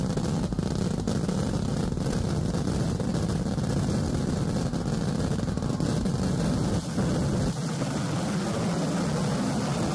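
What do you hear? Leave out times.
Festival fireworks going off in a continuous barrage. Explosions follow so closely that they merge into one steady, loud roar.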